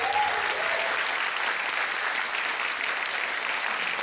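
Audience applauding in a concert hall: a dense, steady patter of clapping. A brief pitched call rises over it in the first second.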